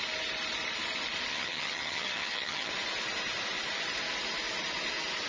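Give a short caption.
Vertical band sawmill running steadily, its blade sawing through a teak log, a continuous loud machine hiss and hum with faint steady whining tones.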